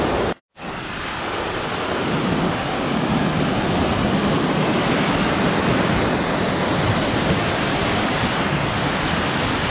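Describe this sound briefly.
Mountain torrent rushing as steady loud water noise, with wind buffeting the microphone.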